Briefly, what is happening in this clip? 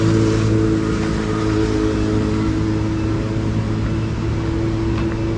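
Road traffic noise, steady throughout.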